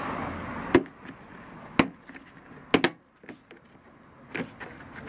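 A brief rustle, then sharp knocks or clicks about a second apart, the third a quick double knock, with fainter ticks between them.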